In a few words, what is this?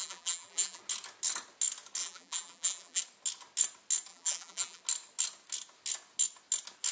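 ratchet wrench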